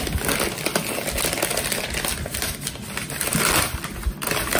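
Brown kraft paper bag crinkling and rustling as hands unfold it and pull it open, in irregular crackles.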